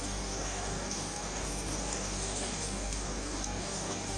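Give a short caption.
Battery-factory machinery running with a steady low hum, joined in stretches by a fast regular clicking; the sound changes abruptly several times.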